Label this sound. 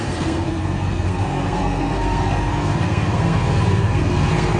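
draining water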